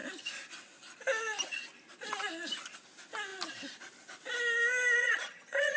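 Staffordshire bull terrier whining in play: several short whines that drop in pitch, then two longer, louder held whines in the last two seconds.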